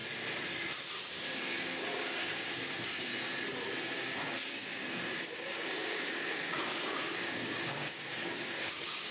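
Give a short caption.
IML injection molding machine running its cycle: a steady mechanical din with a constant high whine and hiss, and a few short knocks as the mold opens and closes.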